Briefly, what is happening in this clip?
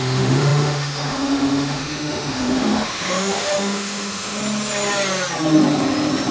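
Angle grinder fitted with a sanding disc, running as it sands the flat top of a teak cabinet.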